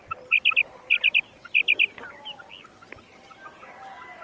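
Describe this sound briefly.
Female quail calling.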